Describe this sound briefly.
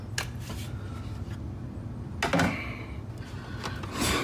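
A few scattered sharp clicks and knocks of hand tools and metal parts being handled under the hood.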